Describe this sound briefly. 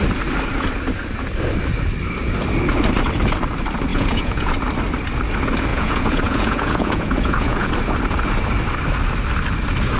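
Devinci Troy mountain bike descending a dirt downhill trail: a steady rush of wind over the microphone mixed with tyre noise on dirt. Frequent knocks and rattles come from the bike over rough ground.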